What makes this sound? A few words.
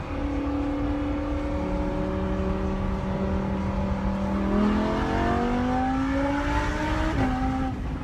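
car exhaust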